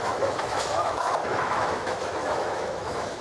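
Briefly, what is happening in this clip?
Bowling alley din: a steady rumble of balls rolling down the wooden lanes, with pins clattering now and then.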